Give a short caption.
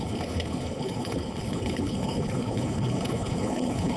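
Muffled underwater noise heard through a GoPro's waterproof housing on a scuba dive: a steady low rush of water with faint ticks and no clear tones.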